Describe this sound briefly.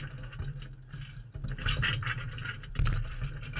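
Galahs' beaks and claws tapping and scraping on the bird bath rim and the camera right next to the microphone. It starts as scattered taps and clicks.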